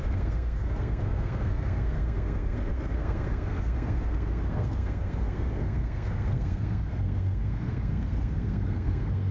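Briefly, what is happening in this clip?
Steady road and engine rumble inside a moving passenger van's cabin at highway speed.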